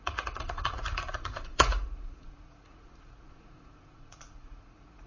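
Typing on a computer keyboard: a quick run of keystrokes lasting about a second and a half, ending in one louder keystroke, while a login password is entered. Then it goes quiet apart from a single click a couple of seconds later.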